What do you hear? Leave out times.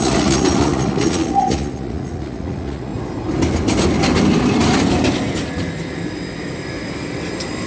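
Tram running on its rails.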